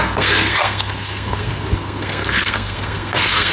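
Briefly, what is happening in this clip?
Hand-held pad rubbing the protective cover sheet back down over a glued diamond painting canvas.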